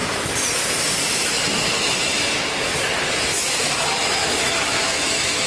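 Automatic glass bottle washing machine running: a steady mechanical clatter and rumble of its conveyor together with the hiss of water spraying inside the washing stations. A brief, sharper hiss stands out about three and a half seconds in.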